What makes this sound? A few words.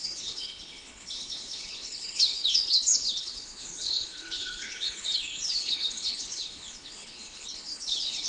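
birds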